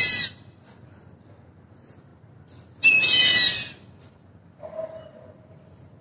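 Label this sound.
kite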